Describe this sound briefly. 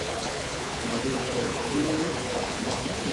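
Steady rain falling.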